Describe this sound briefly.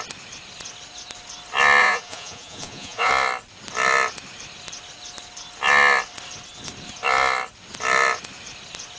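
Wildebeest (gnu) calling.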